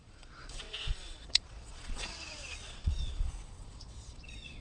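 Two sharp clicks from handling a baitcasting rod and reel during a cast and retrieve, with a low rumbling stretch about three seconds in. Small birds chirp repeatedly near the end.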